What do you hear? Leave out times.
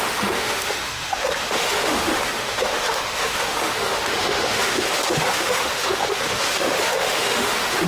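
Moving water lapping and splashing: an irregular run of small splashes over a steady rush.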